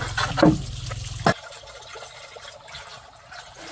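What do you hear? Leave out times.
Thin stream of water from a pipe pouring into a full plastic basin, with splashing and repeated sharp knocks and clinks as a metal cooking pot is handled and filled.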